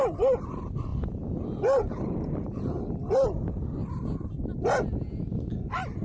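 A dog barking six times, short yaps that each rise and fall in pitch, over a steady low rumble.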